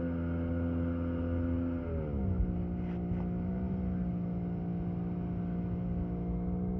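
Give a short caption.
1997 Tigershark personal watercraft's two-stroke engine running under way.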